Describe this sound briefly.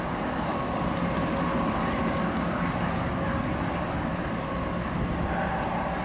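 Canadian Pacific EMD SD70ACu diesel locomotive leading a double-stack intermodal train, its engine running and its wheels rolling on the rail as it approaches. The rumble is steady, with a faint hum over it.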